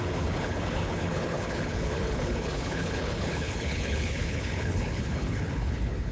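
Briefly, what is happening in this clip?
Mount Washington Cog Railway train noise.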